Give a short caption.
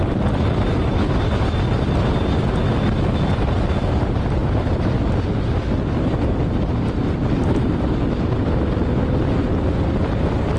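Steady wind rush over the microphone of a low-mounted action camera on a car at track speed, with road and tyre noise and the car's running gear underneath.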